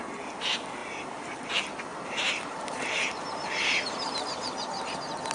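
Ducks calling on a river at night: a series of about five harsh quacks, roughly one every two-thirds of a second, then a quick run of high chirps, over a steady background hiss.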